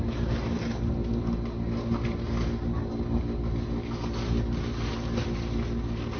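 A steady low machine hum, with short bursts of paper rustling as a paper bag is handled.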